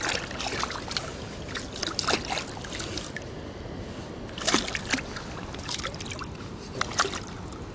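Hooked perch splashing and flapping at the water's surface while a hand reaches into the water and grabs it: irregular short splashes in several bunches, the loudest about five seconds in.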